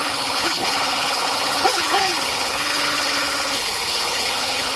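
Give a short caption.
Pneumatic air ratchet running down cylinder head bolts in repeated bursts, with a rapid clicking and an air-motor whine whose pitch rises and falls with the load, and two short pauses between bolts.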